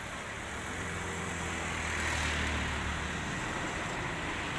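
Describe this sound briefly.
Roadside traffic noise.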